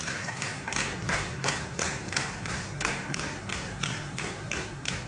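Audience clapping for a prize winner, the claps falling into an even beat of about three a second, over a steady low hum.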